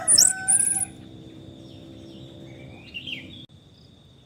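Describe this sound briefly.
Orange-headed thrush calling.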